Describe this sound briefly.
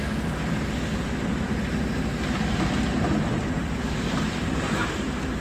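Steady engine and road noise of a truck driving along a road, heard from inside the cab. Horns sound several times.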